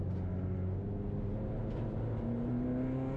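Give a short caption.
Renault 5 GT Turbo rally car's engine heard from inside the cabin, held at steady revs for a long stretch.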